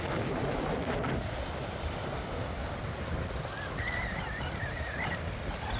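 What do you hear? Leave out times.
Small surf waves breaking and washing up a sandy beach, with wind rumbling on the microphone.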